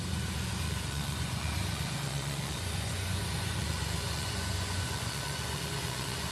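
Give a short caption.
A 1969 Ford F100's V8 engine idling steadily after a cold start.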